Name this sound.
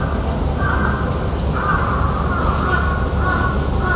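bird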